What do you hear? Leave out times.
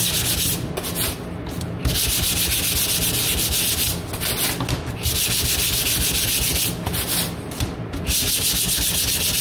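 Sanding sponge rubbed rapidly back and forth over painted wooden cutouts, distressing the paint. It comes in several bouts of quick strokes with short pauses between them while the pieces are moved and turned.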